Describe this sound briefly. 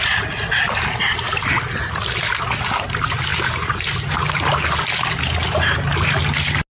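Water splashing in a plastic tub as a small dog paddles and moves about in it.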